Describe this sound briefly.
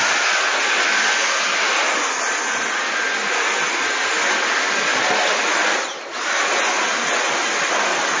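Dyson V8 Absolute cordless stick vacuum running on its max suction setting, a steady high whine over rushing air.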